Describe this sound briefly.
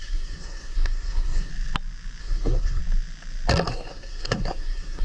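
Underwater sound through a GoPro's sealed underwater housing: a steady muffled rumble of moving water, with scattered sharp clicks and knocks.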